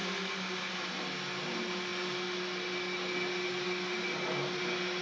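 Desktop CNC milling machine running, its Kress router spindle and stepper motors driving the table along the ball screw, giving a steady motor whine over even mechanical noise.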